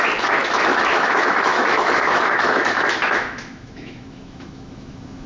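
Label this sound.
applause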